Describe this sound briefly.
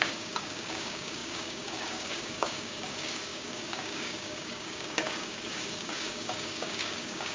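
Ground beef and garlic sizzling steadily in a nonstick frying pan while being stirred with a plastic spatula, which scrapes and taps against the pan in frequent sharp clicks. The beef is already browned, with no red left.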